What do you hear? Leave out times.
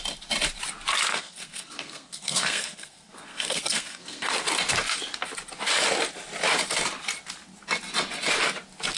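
Steel tool scraping hard carbon buildup out of a port of a Honda N22 2.2 diesel intake manifold, in irregular scratching strokes. The port is choked with soot from recirculated exhaust gas.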